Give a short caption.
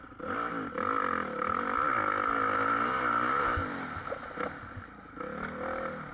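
Motocross bike's engine, heard from on board while riding a lap, revving up hard and falling back again and again as the rider opens and closes the throttle through the track's jumps and turns.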